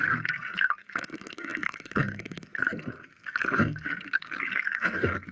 3-channel live mix with a pair of DPA 4060s and a JrF hydrophone. Recorded with a Sound Devices MixPre-3.
United Kingdom